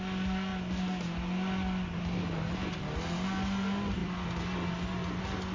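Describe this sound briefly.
Small off-road 4x4's engine running at a nearly steady pitch under light throttle as the vehicle crawls along a muddy dirt track.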